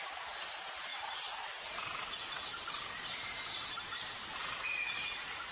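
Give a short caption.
Bird chorus of assorted songbirds: short chirps, buzzy trills and whistled glides repeating on and off, over a steady hiss and a high, evenly pulsing tone.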